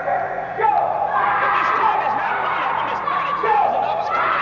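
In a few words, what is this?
voices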